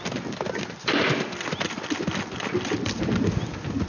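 Hoofbeats of several horses galloping over dry, dusty ground, an irregular patter of knocks, with one short louder rush of noise about a second in.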